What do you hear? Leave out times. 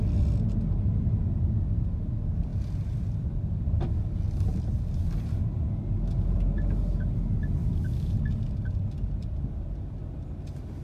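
Car driving on a city road, heard from inside the cabin.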